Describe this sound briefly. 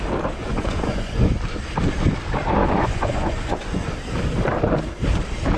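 Mountain bike riding down a rough trail: tyres rolling over dirt and roots, with the bike rattling and clattering in a dense run of irregular knocks.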